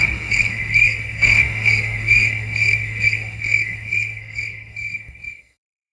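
Cricket-like chirping, evenly spaced at about two short chirps a second, fading out and stopping shortly before the end, over a faint low steady hum.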